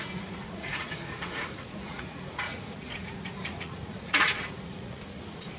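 A metal rod scraping and clinking inside a truck's greasy rear wheel hub, a few short separate scrapes with the loudest about four seconds in, then a sharp metallic click near the end.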